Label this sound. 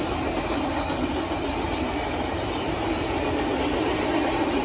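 steam train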